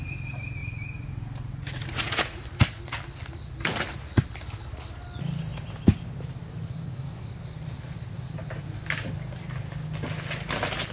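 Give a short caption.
Steady high-pitched insect drone, with irregular sharp clicks and knocks from nearby handling or movement, the loudest sounds here.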